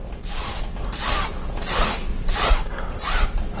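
A wide flat paint brush swished across a wet oil-painted canvas in long horizontal strokes. It makes about five short scraping hisses, one every half second or so.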